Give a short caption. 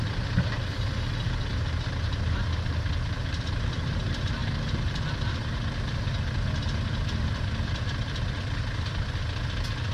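Diesel engines of a six-wheel dump truck and a Kubota tractor running steadily, the tractor pushing the mired truck from behind.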